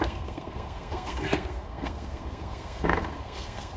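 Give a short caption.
Plastic bug deflector creaking and clicking as it is pressed against the hood and its clip pushed into place.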